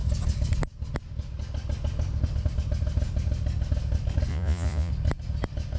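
A small engine runs steadily in the background with a dense low rumble; the owner says it has water in the gas. A few sharp clicks come about half a second in and again around five seconds in.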